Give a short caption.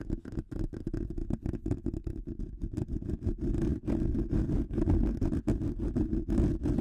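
Hands rubbing and swirling fast over the grille of a Blue Yeti microphone, giving loud handling noise: a dense low rumble with rapid scratchy strokes.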